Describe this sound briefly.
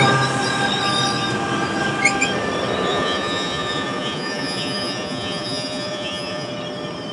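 NJ Transit ALP-46 electric locomotive and its train running past and away, the wheels and running gear rumbling with several steady high-pitched tones, fading as it recedes.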